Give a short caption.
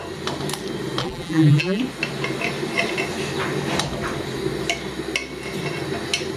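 Kitchen utensils clinking, knocking and scraping against a cooking pot as pieces of seared chicken are added to a boiling stew.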